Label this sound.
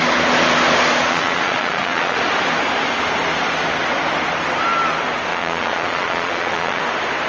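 engine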